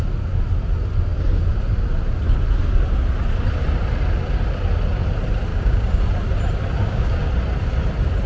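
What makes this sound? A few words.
bus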